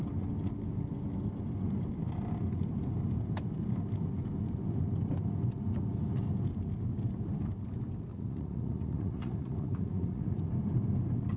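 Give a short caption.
Car driving on a gravel road: a steady low rumble of tyres and engine, with scattered small clicks and ticks throughout.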